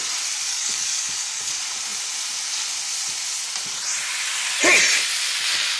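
Red curry chicken, vegetables and wide noodles sizzling in a pan as they are stir-fried, with light clicks of the utensil turning them and a louder short burst about four and a half seconds in.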